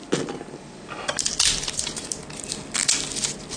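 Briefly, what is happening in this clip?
Shallots being trimmed and peeled with a chef's knife on a wooden cutting board.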